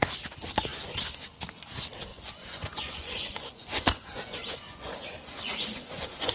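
Irregular scrapes and sharp knocks of hands and bare feet gripping and pushing against the rough bark of a breadfruit tree trunk as a man climbs it.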